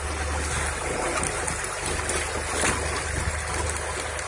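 A river runs steadily below, mixed with footsteps and the brushing of leaves, and there is one sharp knock about three seconds in.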